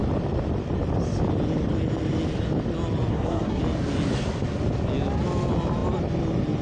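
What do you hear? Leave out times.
Motorcycle riding along a road.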